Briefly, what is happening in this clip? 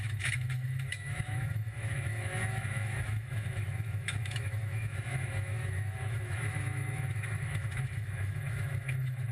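Rally car engine under hard acceleration, heard from inside the cabin, its revs rising and falling again and again through the gear changes.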